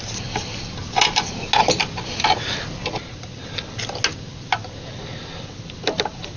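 Scattered light metallic clicks and taps as a grease gun coupler is worked onto the track tensioner's grease fitting on a mini excavator, with a short louder noise right at the start.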